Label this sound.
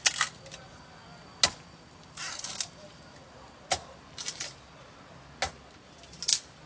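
handling clatter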